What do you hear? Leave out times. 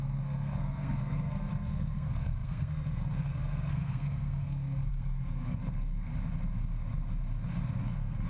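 Honda Gold Wing motorcycle engine running steadily at road speed through mountain curves, its pitch drifting a little, with wind rushing over the bike-mounted microphone.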